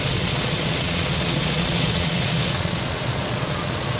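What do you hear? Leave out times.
Bikkura Tamago bath ball fizzing as it dissolves in a basin of water: a steady hiss of bubbles that grows louder and softer in steps a few times.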